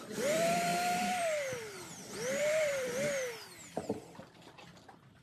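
Handheld electric drill boring into wood in two runs of about two seconds each, the motor whine rising as the trigger is pressed and sinking away as it is released.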